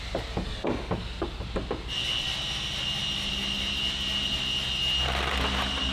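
Hand trigger spray bottles being worked over a car hood: a quick run of irregular trigger clicks and taps, then a short hiss of spray about five and a half seconds in, over a steady high-pitched hum.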